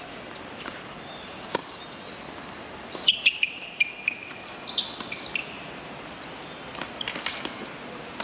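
Tennis ball being struck and bouncing: irregular sharp knocks, most of them bunched together in the middle, with short high chirping squeaks among them over a steady background hiss.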